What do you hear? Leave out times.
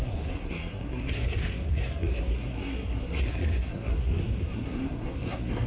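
Passenger train running across a river bridge: a steady low rumble of wheels on the track with faint clicks, and wind buffeting the microphone.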